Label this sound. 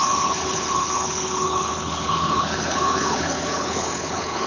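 reversing alarm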